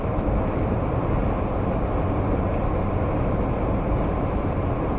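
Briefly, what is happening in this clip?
Steady road and engine noise inside a moving car's cabin, an even low rumble and hiss with no distinct events.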